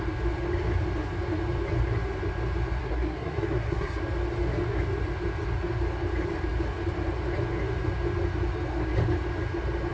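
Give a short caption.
Sunlu Terminator 3 3D printer running mid-print: a steady mechanical hum from its fans and stepper motors as the print head moves, with a faint high steady tone over it.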